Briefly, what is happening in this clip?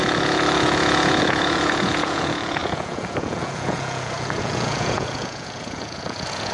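Motor vehicle engine running steadily as it travels a rough gravel road.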